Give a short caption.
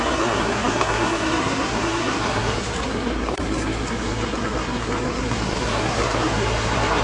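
Outdoor air-conditioner condensing unit's fan running steadily, a constant hum with a rush of air, while the compressor is not running, a fault traced to a failed capacitor.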